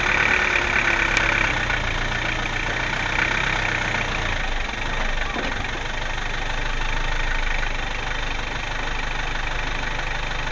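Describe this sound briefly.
Land Rover engine running at low speed as the vehicle crawls over rough off-road ground, its note rising and falling with the throttle. A few sharp knocks and rattles come from the body over bumps.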